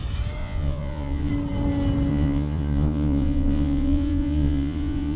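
Electric motor and propeller of an E-flite Extra 300 3D RC aerobatic plane in flight, holding a steady pitch that edges higher near the end. Wind rumbles on the microphone underneath.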